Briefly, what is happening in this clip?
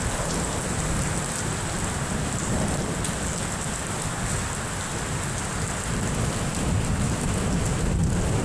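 Steady heavy rain falling on wet pavement.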